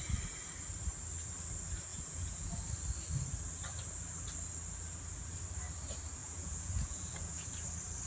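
Insects buzzing in a steady high drone, with a low rumble underneath.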